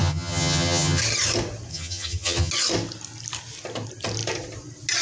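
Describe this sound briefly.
A flat metal spatula stirring and scraping vegetable korma in a metal kadhai, with clinks against the pan.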